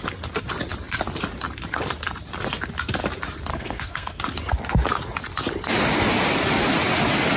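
Horse hooves clip-clopping unevenly on a cobblestone path. About five and a half seconds in this cuts off abruptly to the steady rush of a swollen, muddy river, with a thin steady high tone over it.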